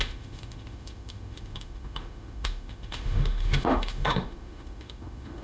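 Small plastic clicks and taps from handling the opened PS5 DualSense controller and its parts, a couple right at the start and a short cluster around three to four seconds in, the loudest near four seconds.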